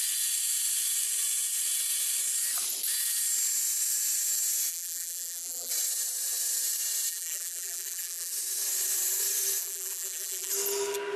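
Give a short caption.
Cordless angle grinder running and grinding a steel knife blank, a steady high whine over the motor's drone.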